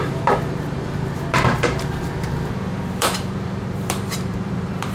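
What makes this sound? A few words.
kitchenware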